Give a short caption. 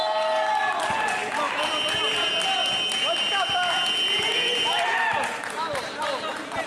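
Basketball game play on a hardwood court in a large, echoing gym: the ball bouncing.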